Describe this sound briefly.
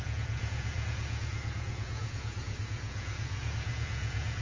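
GM Performance crate 350 small-block V8, a carbureted engine, idling steadily just after firing up.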